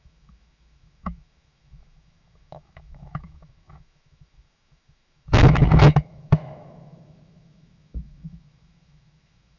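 Shotgun firing at a flying duck: a very loud blast about five seconds in, followed within a second by further shots, with an echo trailing off.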